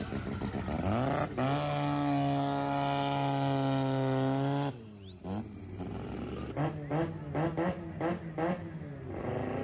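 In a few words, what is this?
race car engine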